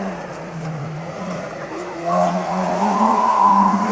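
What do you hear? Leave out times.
A race car's engine pulling hard under acceleration, its pitch climbing steadily.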